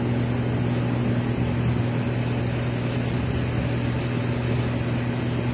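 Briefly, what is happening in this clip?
Steady low drone and rushing noise of a car heard from inside its cabin, unchanging throughout.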